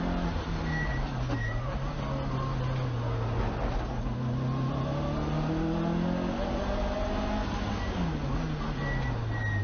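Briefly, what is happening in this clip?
Lancia Delta HF Integrale's turbocharged four-cylinder engine at race pace, heard from inside the cabin: the engine note climbs, drops back at each gear change and climbs again, with faint high whistles rising as it pulls.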